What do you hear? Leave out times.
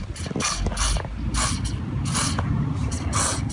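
Aerosol hairspray can giving a rapid series of short hissing squirts into the inside of a rubber handlebar grip, in runs with brief pauses; the hairspray is used to ease the grip onto the bar.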